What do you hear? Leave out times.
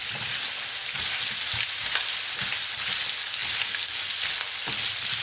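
Chicken, onion and carrot pieces sizzling in hot oil in a frying pan while being stirred with a silicone spoon, with soft knocks from the stirring.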